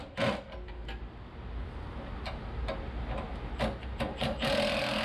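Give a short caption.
Cordless power tool run in short bursts to tighten the nuts on a muffler's exhaust flange.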